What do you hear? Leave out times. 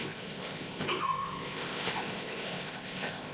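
Automatic 50 kg urea bagging machine running: a steady hum under repeated sharp hisses of compressed air from its pneumatic actuators.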